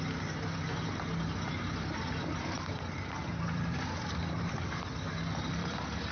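A vehicle engine running steadily as it drives, heard from on board: a low hum with road noise and a few short knocks. It cuts off abruptly near the end.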